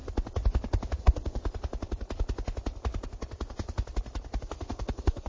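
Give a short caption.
Loud, continuous low rumble with dense, irregular crackling.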